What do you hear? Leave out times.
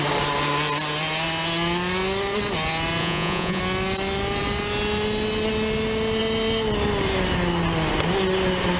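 Onboard sound of a Rotax DD2 kart's single-cylinder two-stroke engine racing, its pitch climbing under acceleration and falling away into the corners several times over, with a couple of sudden drops in pitch.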